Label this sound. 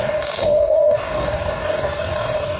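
RC excavator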